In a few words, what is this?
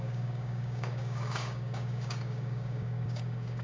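microwave oven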